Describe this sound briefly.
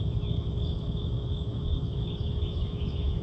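Night insects, crickets among them, chirping in a steady pulsing chorus, over a low steady hum.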